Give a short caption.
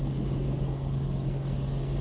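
Robinson R44 Raven II helicopter in flight: the steady drone of its Lycoming six-cylinder engine and rotors, with a strong low hum that holds one pitch throughout.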